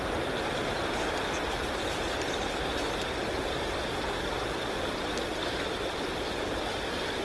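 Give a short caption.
Steady rushing background noise with a low rumble.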